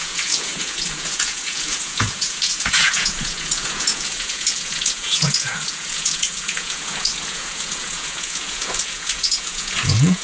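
Broccolini sizzling and hissing in a hot pan, with scattered small clicks and crackles.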